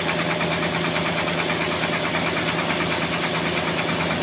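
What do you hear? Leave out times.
Sawmill machinery running steadily: a constant, unchanging machine drone with one strong low hum.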